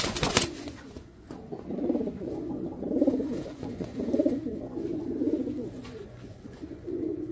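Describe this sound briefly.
Feather-footed fancy pigeons cooing.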